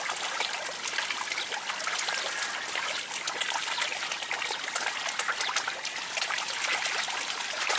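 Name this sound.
fish splashing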